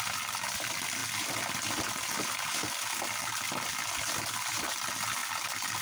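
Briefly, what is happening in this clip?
A steady stream of water from an overhead hose pipe pouring and splashing down continuously onto a person washing beneath it.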